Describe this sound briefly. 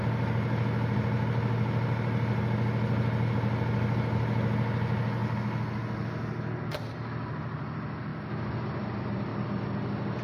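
Cummins-powered 200 kVA diesel generator set running at a steady speed: a loud, constant low drone that holds one pitch throughout.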